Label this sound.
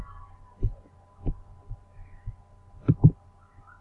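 thump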